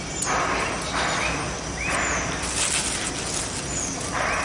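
A hand working maida flour into boiled, crumbled sweet potato in a steel bowl: about four soft rustling strokes, each about half a second long.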